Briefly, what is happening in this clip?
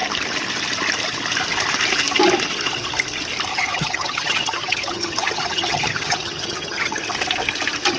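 Water from an outdoor tap running and splashing into a pot as raw rabbit meat is rinsed by hand in it.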